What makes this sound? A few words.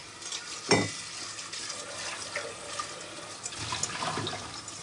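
water tap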